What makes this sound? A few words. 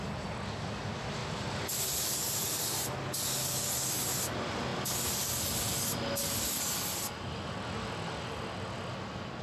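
spray gun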